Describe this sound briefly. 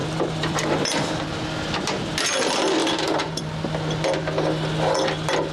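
A vehicle engine running with a steady hum that drops out and comes back several times, under a clatter of short metallic clicks and knocks.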